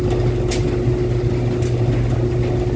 Sound effects > Objects / House appliances
MACHAppl-Samsung Galaxy Smartphone, CU Dryer, Running Nicholas Judy TDC
A dryer running.
Phone-recording, machine, dryer, run